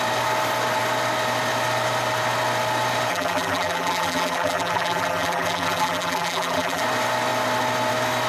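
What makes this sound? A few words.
lathe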